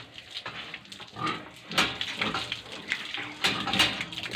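A domestic pig grunting in short, irregular bursts, loudest about two seconds in and near the end, while being hosed down with water.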